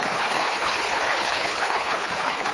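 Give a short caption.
Model railway trains running on the track, a steady mechanical running noise with a few sharp clicks.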